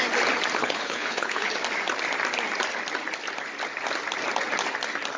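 Audience applauding, dense clapping that gradually thins out and grows quieter.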